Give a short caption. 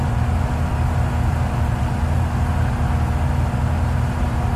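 Off-road competition vehicle's engine idling steadily, heard from inside the cab, with an even low rumble and no revving.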